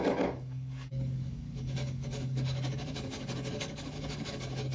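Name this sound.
hammer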